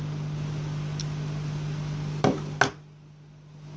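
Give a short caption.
Steady whirring hum and hiss of an electric heater fan, the soldering heater warming the board from below.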